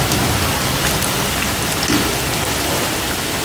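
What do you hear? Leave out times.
Spinach pakoras deep-frying in hot oil, sizzling steadily, with a few small clicks.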